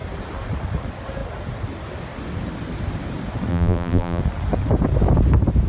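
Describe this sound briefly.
Steady rushing roar of the Niagara River rapids.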